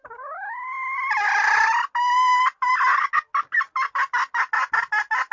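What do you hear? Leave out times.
Junglefowl hen calling: a rising note that swells into a loud harsh call.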